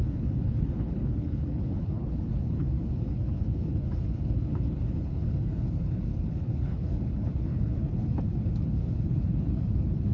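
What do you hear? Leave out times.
Steady low rumble of jet engines and rushing air, heard from inside the cabin of an Airbus A321 in flight.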